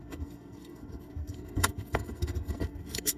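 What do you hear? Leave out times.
Hands working a threaded pipe fitting loose beside a well-pump pressure switch: a few sharp clicks and knocks of the fittings and pipe.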